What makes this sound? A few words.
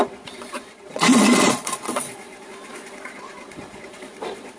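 sewing machine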